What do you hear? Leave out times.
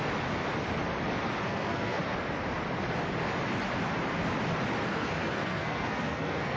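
Steady wind rush over the microphone of a motorcycle riding at road speed, with a faint engine hum beneath it.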